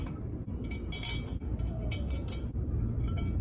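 Small metal screws clinking faintly as they are set by hand into the holes of a metal desk-frame foot, a few light clicks with the brightest clink a little over a second in.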